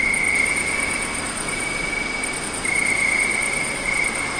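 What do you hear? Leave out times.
Night insect chorus of crickets: a steady high trill.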